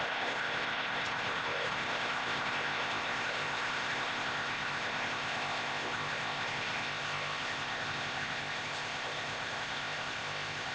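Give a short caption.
Heavy-haul truck's diesel engine idling steadily, a constant low hum that does not change.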